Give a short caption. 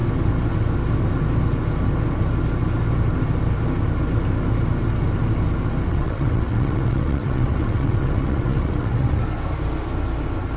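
Heavy diesel road-works machinery running with a steady low rumble, heard from inside a front loader's cab.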